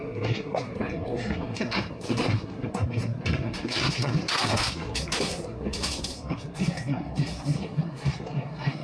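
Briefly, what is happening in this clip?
Narrow-gauge park train running with wheels clicking and knocking over the rail joints.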